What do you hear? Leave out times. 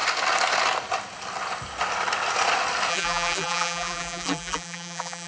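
Cassette boombox mechanism being worked: faint hiss.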